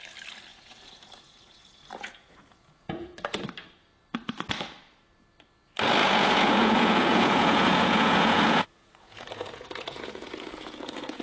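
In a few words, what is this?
blender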